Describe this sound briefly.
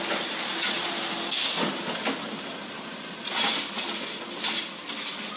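Automated side-loader garbage truck working at the curb.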